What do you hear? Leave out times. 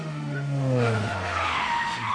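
Renault Megane rally car's engine revving hard.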